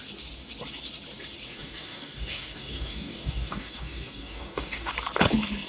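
Cooked chicken being torn apart by hand over a pot: faint soft tearing and small taps as pieces drop in, with a cluster of sharper clicks near the end, over a steady hiss.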